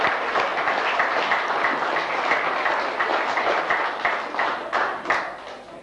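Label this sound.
applause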